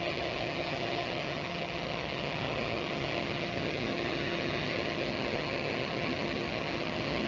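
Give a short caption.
JCB backhoe loader's diesel engine running steadily, with an even hum and a constant whine over it.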